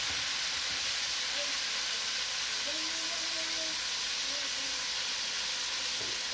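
Hot oil sizzling steadily in a large aluminium pot as food fries, stirred now and then with a wooden spatula.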